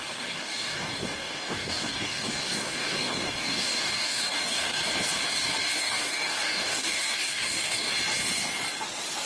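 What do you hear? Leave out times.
NZR Ja-class 4-8-2 steam locomotive approaching and passing close by with its train of carriages.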